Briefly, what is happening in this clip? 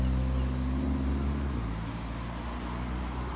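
Tuned Volkswagen hatchbacks accelerating past one after another, their engines revving up and dropping back between gear changes.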